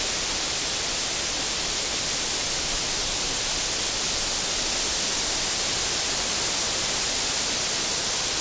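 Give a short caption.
Wind blowing through tall meadow grass and tree leaves.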